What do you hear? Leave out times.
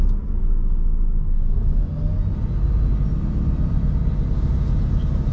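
Renault refuse truck's diesel engine running, heard from inside the cab, with scattered clicks and knocks.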